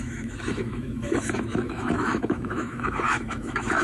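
Hands handling a rigid cardboard gift box: scattered light scrapes and taps as fingers push and grip at its tight-fitting slide-out drawer.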